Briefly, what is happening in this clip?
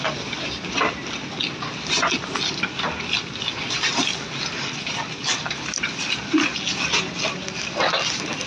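Jawarandu goats feeding at a wooden trough: irregular crunching and tearing of fresh grass, rustling fodder and small knocks against the wood.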